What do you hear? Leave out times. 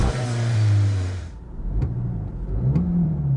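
SEAT Leon Cupra 280's turbocharged 2.0-litre four-cylinder TSI engine starting and running in the stationary car. It is revved repeatedly, the pitch rising and falling with each blip.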